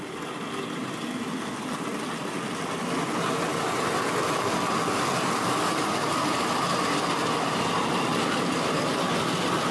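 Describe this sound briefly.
Tri-ang model train running on its steel track, the motor whirring and the wheels rattling along the rails.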